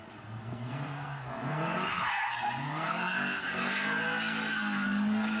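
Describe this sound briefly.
Rally car's engine revving hard as it accelerates out of a tight bend, held at high revs with tyres squealing.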